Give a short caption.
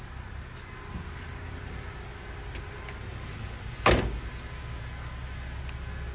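Electric power-window motors whirring as the rear quarter windows of a 2006 MINI Cooper S Convertible lower, over a steady low rumble.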